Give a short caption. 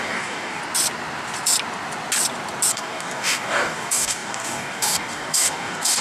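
Aerosol spray paint can hissing in short, irregular bursts as lines are sprayed onto a car's body panel.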